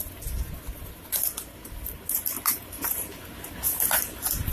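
A small cardboard box being opened by hand and a cable drawn out of it: scattered light clicks and scrapes of card flaps and plastic.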